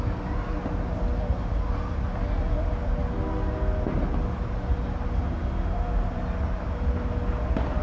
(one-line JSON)
{"title": "East Garfield Park, Chicago, IL, USA - fireworks green line - conservatory", "date": "2015-07-14 20:03:00", "description": "Recording of fireworks at the train stop. Recorded on sony pcm m10. Going home from gallery opening.", "latitude": "41.89", "longitude": "-87.72", "altitude": "185", "timezone": "America/Chicago"}